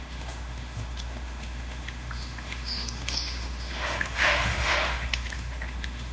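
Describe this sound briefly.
Dogs eating dry kibble from steel bowls: scattered crunching and small clicks of kibble against the metal.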